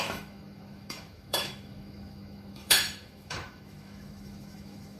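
Hand sieve being knocked against a plastic mixing bowl to sift flour: five short, uneven taps, the loudest about three seconds in.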